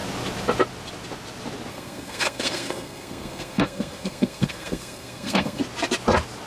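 Plywood box-joint pieces knocking and clacking against each other and the workbench as the sides and top of a box are fitted together, lifted off and laid flat: a dozen or so separate wooden knocks, the loudest a little under four seconds in and several in quick succession near the end.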